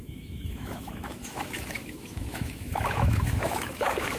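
Shallow pond water sloshing and splashing around a fishing net being hauled through floating weeds, with a louder surge of splashing about three seconds in.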